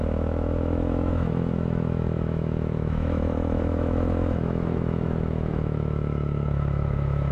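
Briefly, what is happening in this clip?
Bajaj Dominar 400's single-cylinder engine running through an Akrapovic-style slip-on muffler, with the catalytic converter replaced by a resonator, under way at moderate road speed. The exhaust note rises and falls in pitch as the throttle changes.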